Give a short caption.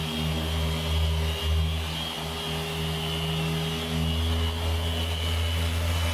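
Handheld machine polisher with a foam pad running steadily against a car's door panel, a motor hum and whine that swells and dips slightly as the pad is worked back and forth, up and down and diagonally across the paint.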